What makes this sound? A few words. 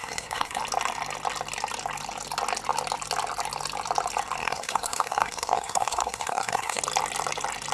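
water fountain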